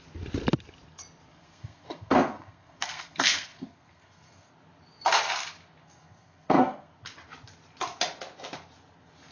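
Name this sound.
knocking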